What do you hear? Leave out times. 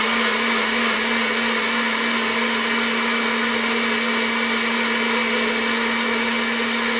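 NutriBullet personal blender running at a steady pitch as it purées tomato sauce.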